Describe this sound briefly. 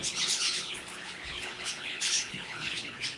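Cordless screwdrivers whirring in short runs as screws come out of the TV's sheet-metal back and stand brackets, mixed with clinks and rattles of metal parts and circuit boards being handled on the steel panel.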